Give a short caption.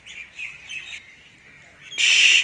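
Birds chirping and calling in many short notes.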